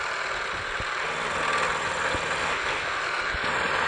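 Milling machine running as an end mill side-mills a flat on a workpiece clamped in a vise: a steady cutting hiss, with a low hum coming in after about a second and a few light clicks. The pass is being taken as a climb mill, by mistake rather than by intent.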